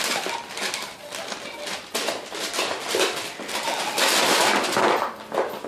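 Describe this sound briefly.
A dog gives about five short pitched barks.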